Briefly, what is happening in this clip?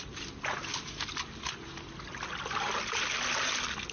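A steady high-pitched insect drone, with irregular splashes and sloshing of muddy water and knocks of a plastic bucket as hands scoop mud and handle a bucket trap.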